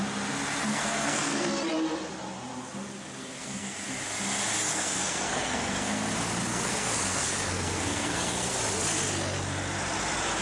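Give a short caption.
Convoy cars and a motorcycle driving past on the road.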